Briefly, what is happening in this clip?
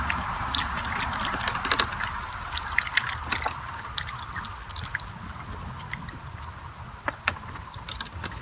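Domestic ducks dabbling and paddling in a shallow plastic wading pool: small splashes and bill clicks in the water come at irregular moments throughout, over a steady faint background hiss.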